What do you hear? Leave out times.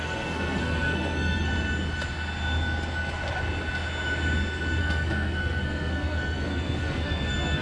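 Jet airliner's auxiliary power unit running on the apron: a steady low hum with a high whine over it. A few short knocks are heard.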